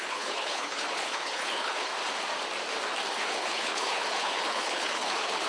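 A group of children making a rainstorm sound with their hands: a steady hiss of palms rubbing and light pattering taps that grows louder in the second half.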